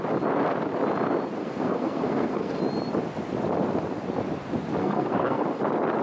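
Wind buffeting the microphone outdoors, an uneven, gusting rush with no steady tone.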